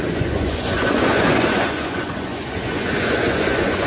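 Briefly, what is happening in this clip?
Sea surf washing in over rocks and sand: a steady rush of water that swells and eases.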